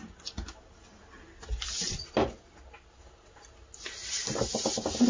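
Cardstock being handled on a craft mat: a short rustle ending in a sharp tap about two seconds in, then a longer rustle near the end as a glued card layer is turned over and slid into place on the card base.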